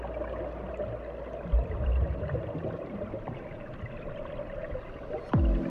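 Underwater ambience: a steady rushing, gurgling water noise with a few low thumps about one and a half seconds in, and two quick downward-sweeping tones near the end.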